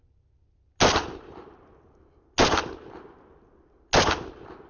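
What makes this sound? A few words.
shotgun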